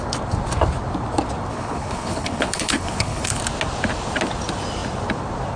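Screwdriver loosening the hose clamp on a car's air intake duct: scattered small metallic clicks and taps, with a quick cluster of them about three seconds in.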